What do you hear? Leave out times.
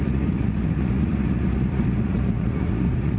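Light single-engine aircraft's piston engine and propeller heard from inside the cockpit, running steadily at slightly reduced power for a descent.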